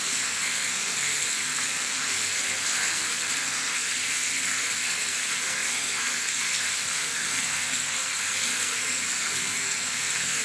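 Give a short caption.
Strong stream of tap water pouring into standing water, splashing and bubbling steadily.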